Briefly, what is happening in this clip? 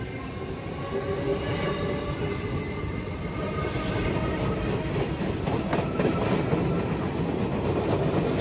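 New York City subway train running through the station, its wheels clicking over rail joints.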